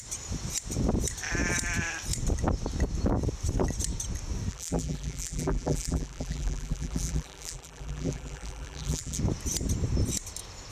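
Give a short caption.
Hand blade shears snipping through a Shetland sheep's fleece in a run of sharp clicks, with low thumps of handling.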